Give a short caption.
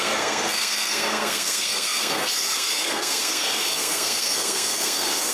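Metro train running through a tight curve, its wheels squealing in several high, steady tones over the rolling rumble.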